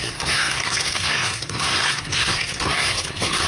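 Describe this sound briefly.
Small clams sautéing in a hot non-stick wok with tomato and onion: a steady sizzle with rapid clicking and clattering of shells as they are stirred.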